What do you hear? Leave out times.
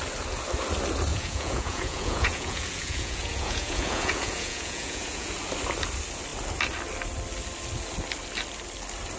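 Hiking boots crunching and sliding step by step down loose scree, with gravel and rock chips rattling underfoot and a sharper click of stone now and then.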